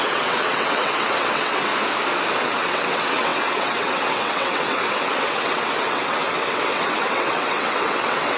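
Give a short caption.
Floodwater flowing fast over a road, a steady rushing.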